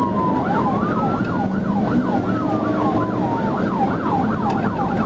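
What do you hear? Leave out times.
Police sirens.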